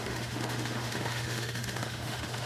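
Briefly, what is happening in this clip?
Water pouring steadily out of the open end of an underground electrical conduit and splashing into a flooded pit: running water that a broken water line is forcing through the conduit. A steady low hum runs underneath.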